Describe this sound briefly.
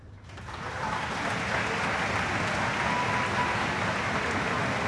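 Large audience applauding a choir's performance.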